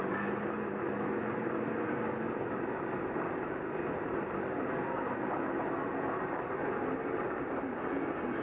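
Sherp ATV's diesel engine running steadily as it moves slowly through the mud, heard from on board.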